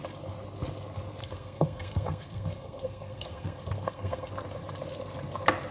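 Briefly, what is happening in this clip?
A metal pot of soup cooking on the hob.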